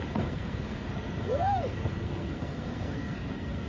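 Steady low rumble of a Boeing 737-800 jet airliner passing high overhead. A sharp click comes about a third of a second in, and a short squeak that rises and falls comes around the middle.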